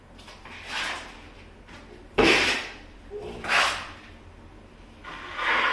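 Hand work at a tiled wall: four short scraping and rubbing sounds, the second starting with a sudden knock and the loudest, the last a longer rub.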